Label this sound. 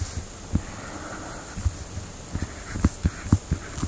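desk thumps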